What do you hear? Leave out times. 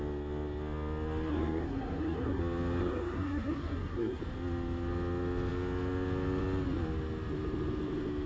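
CFMOTO 450SR's parallel-twin engine pulling at highway speed, its pitch climbing slowly.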